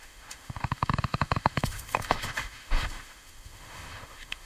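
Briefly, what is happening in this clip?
Knocks and bumps on a plastic kayak hull with water splashing as a hooked fish is grabbed over the side.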